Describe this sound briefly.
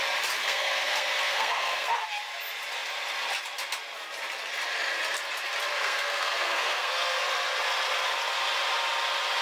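Bobcat skid-steer loader running steadily as it drives across gravel.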